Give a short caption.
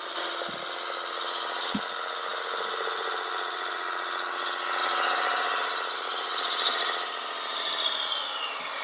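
Radio-controlled model trucks and construction machines running.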